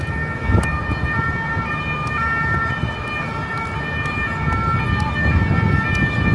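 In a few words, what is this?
siren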